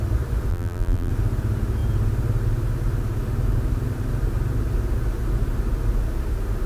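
Steady low engine rumble of a car idling while stopped in traffic, heard through the car's cabin.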